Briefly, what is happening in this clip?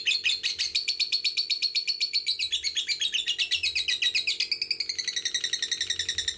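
Lovebird calling.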